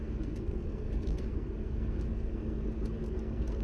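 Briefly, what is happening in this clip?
A vehicle driving on a rough dirt road: steady engine drone and low rumble, with frequent clicks and rattles as it jolts over the track.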